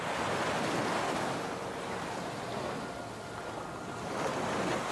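Ocean surf: waves breaking and washing up a beach. The steady rush eases slightly in the middle and builds again near the end.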